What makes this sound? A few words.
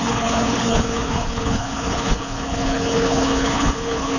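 excavator pump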